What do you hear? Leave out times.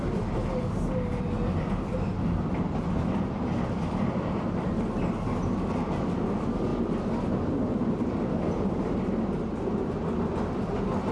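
A tram running along its rails with a steady rumble.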